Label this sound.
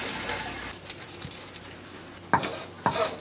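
water spray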